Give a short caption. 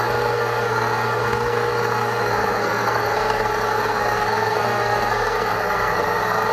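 Cheerson CX-20 quadcopter's four brushless motors and propellers running in flight, heard through the onboard camera.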